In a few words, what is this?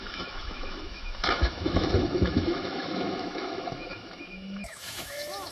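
fish splash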